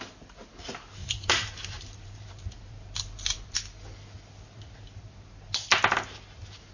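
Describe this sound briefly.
Plastic LEGO parts and sensors being handled and put down on a tabletop: scattered sharp clicks and light knocks at irregular gaps.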